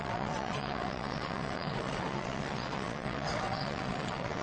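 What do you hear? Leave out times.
Steady outdoor harbour ambience: a low rumble and hiss.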